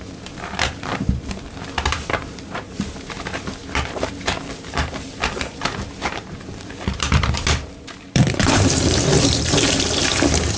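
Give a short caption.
Soap-soaked kitchen sponges squeezed and kneaded by hand in a basin of thick foam: irregular wet squelches and many small crackles of bursting bubbles.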